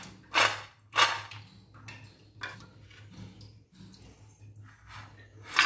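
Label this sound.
peanuts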